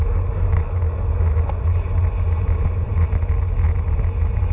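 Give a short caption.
Heavy wind rumble on the microphone of a road bike riding in a racing pack at about 21 to 27 mph, over steady tyre and road noise, with scattered short clicks and ticks.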